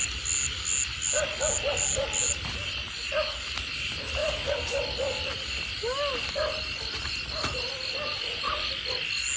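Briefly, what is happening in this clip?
Chorus of frogs calling in short, repeated croaks over steady insect trilling.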